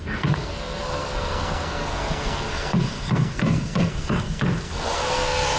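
Construction hammering: a single knock, then six sharp hammer blows at about three a second, with a steady pitched hum sounding before and after the blows.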